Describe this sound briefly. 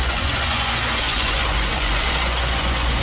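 Telehandler's diesel engine running steadily with a deep rumble as it loads the flatbed.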